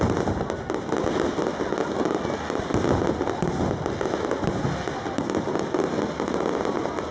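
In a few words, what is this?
fireworks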